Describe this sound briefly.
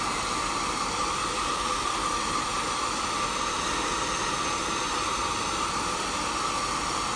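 Handheld hair dryer running steadily, blowing air over a twisted strand of wet hair, with a steady whine in its rush of air.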